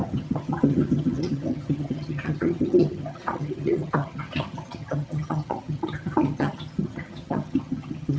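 Water draining through a sealed plexiglass Pythagorean theorem model, faint gurgling and dripping with many small irregular plinks as air bubbles rise through the chambers.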